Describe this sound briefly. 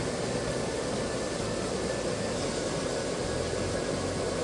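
Steady rush of a rocky mountain stream, water running over stones in an even, unbroken noise.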